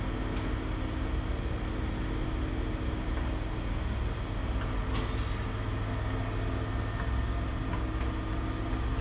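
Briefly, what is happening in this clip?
Heavy scrapyard machinery with diesel engines running steadily at a constant pitch, with a few brief rising and falling whines.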